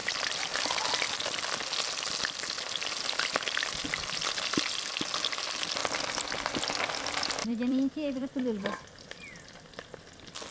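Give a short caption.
Rupchanda (pomfret) fish pieces deep-frying in hot oil in a wok, a loud, steady sizzle.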